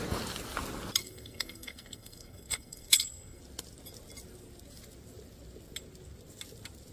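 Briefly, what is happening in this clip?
Tent fabric rustling as it is shaken out and spread on the ground.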